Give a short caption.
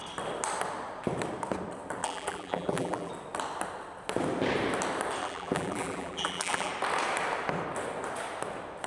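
Table tennis multiball drill.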